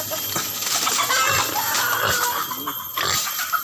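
Chickens clucking, with a few knocks about one and a half, two and a quarter and three and a quarter seconds in.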